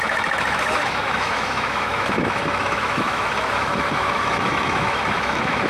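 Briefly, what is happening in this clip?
Diesel engines of an excavator and trucks running steadily while sand is loaded.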